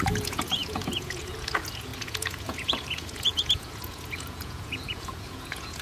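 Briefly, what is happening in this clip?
Pekin ducklings peeping in short, falling chirps while paddling and splashing in a shallow tub of water.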